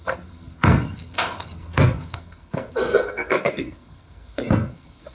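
Basketball bouncing on hard pavement: four heavy thuds at uneven intervals, with a few lighter knocks between them.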